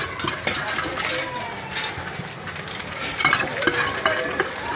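Metal clinks and scraping from a hand working inside a stainless steel tin while preparing jhal muri: a few sharp clinks, the loudest a quick pair about three seconds in.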